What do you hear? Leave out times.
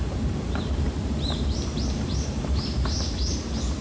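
Birds chirping in several runs of quick, high repeated notes over a steady low outdoor rumble.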